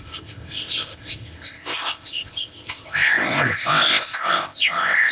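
Birds chirping and calling, loudest in the second half, over faint scraping and knocks of dry soil being pushed into a small grave.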